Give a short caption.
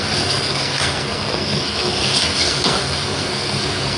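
Steel ladle stirring rice flour into thick, hot jaggery syrup in a stainless steel pot, scraping and knocking irregularly against the pot's sides and bottom, over a steady hiss.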